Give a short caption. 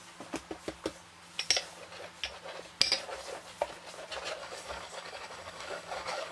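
A thin rolling pin rolling baklava dough into a sheet on a starch-dusted wooden board.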